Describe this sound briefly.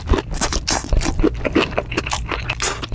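Crunching and tearing as a piece of spicy chicken is bitten, pulled apart and chewed close to the microphone.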